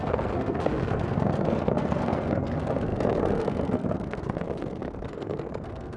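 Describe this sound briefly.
Falcon 9 rocket's first stage, nine Merlin engines, running in climb.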